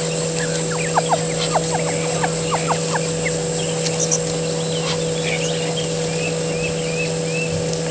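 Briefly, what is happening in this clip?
Bush ambience: a steady electrical hum under faint, scattered bird chirps and insect ticks.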